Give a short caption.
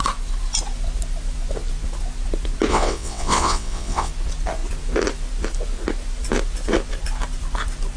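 Close-up mouth sounds of biting and chewing a crunchy dried marshmallow bar: a run of sharp crackling crunches.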